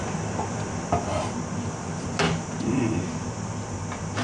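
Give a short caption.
A steel cleaver knocking on a wooden chopping board while cutting raw pumpkin into cubes: a handful of sharp, separate knocks.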